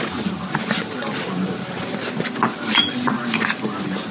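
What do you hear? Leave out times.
Small dogs scrambling and scuffling around a pot, with scattered clicks and scrapes from their paws and claws.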